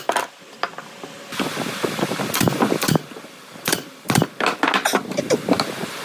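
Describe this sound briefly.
Irregular sharp taps and knocks of workshop hand work, some in quick runs of several strikes.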